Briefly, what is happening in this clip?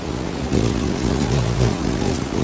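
An engine running nearby with a steady low hum.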